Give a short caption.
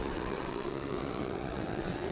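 McDonnell Douglas MD-80-series jetliner on landing approach passing close by.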